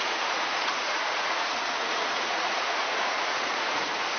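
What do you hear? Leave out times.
Steady mechanical clatter of a running robotic palletizing line: roller conveyors and robot arms working without a break.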